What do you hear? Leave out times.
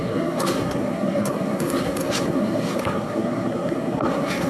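Chef's knife slicing a tomato on a plastic cutting board.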